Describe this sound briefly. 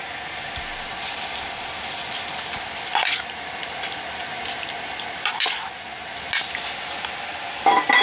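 Cooking-prep sounds of utensils on metal and wood: a spoon clinking against a stainless steel bowl and a knife knocking on a wooden cutting board.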